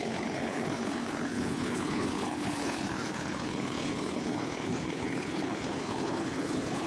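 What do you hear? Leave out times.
Several racing go-kart engines running at speed around a dirt oval, a steady buzzing drone whose pitch rises and falls as the karts pass.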